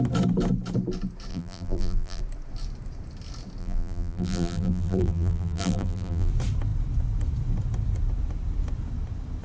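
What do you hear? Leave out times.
Hand ratchet and socket clicking in quick runs as bolts are unscrewed by hand from the underside of an engine block. Single metallic knocks of tools and parts come between the runs.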